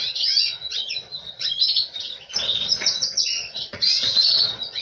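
Canaries chirping and trilling in quick high runs, with a steady high note running through them.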